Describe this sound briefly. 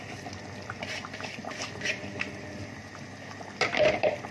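Meat broth simmering in a stainless steel pot, with a few sharp knocks and clatters of utensils against the pot.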